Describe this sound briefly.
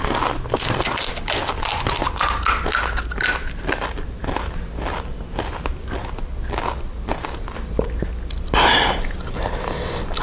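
Close-up crunching and chewing of pani puri, crisp hollow puris filled with spiced water.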